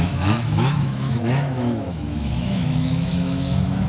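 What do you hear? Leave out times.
Turbocharged 2.4-litre four-cylinder of a Dodge SRT-4 Neon race car.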